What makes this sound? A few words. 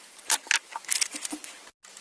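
drill press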